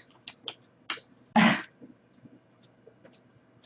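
Close-up eating mouth sounds: a few short lip smacks or clicks, then one louder, longer slurp or throat sound about one and a half seconds in.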